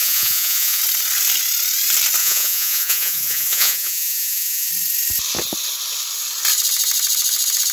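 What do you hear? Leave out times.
Battery-powered Thomas & Friends toy train engines coupled head to head on plastic track, their small electric motors and gears whirring as they strain against each other, with scattered clicks and rattles of the plastic trains and track.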